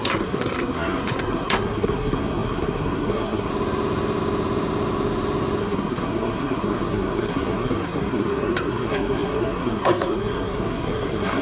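A steady machine hum with several fixed tones, like an engine or motor running, under a few sharp metal clinks from tools and suspension hardware being handled, the loudest pair about nine and a half seconds in.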